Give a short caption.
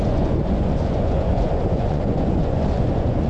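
A car driving at a steady pace: an even rumble of tyres on the road and engine hum, unchanging throughout.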